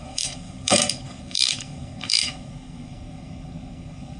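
Hand ratchet clicking four times, about two-thirds of a second apart, as it turns the press screw of a block-style roller-chain breaker to push a link pin out; it falls quiet about halfway through.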